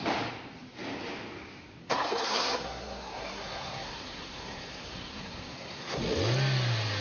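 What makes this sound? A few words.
car engine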